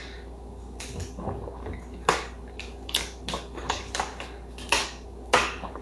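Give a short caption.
A person drinking water straight from a plastic bottle.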